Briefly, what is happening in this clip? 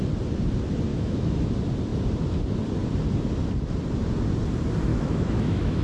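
Wind buffeting the microphone in a steady, heavy low rumble.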